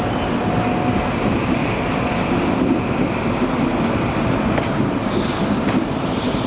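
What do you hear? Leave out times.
HST passenger train running at speed: a steady rolling rumble of the wheels on the rails, with a few short high wheel squeals.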